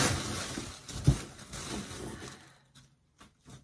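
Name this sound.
packaging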